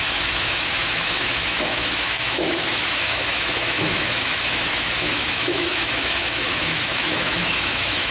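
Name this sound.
frying meat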